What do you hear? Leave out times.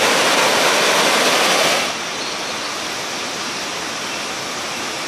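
Water from a tiered limestone waterfall cascading into pools: a steady rushing noise that changes character a few times.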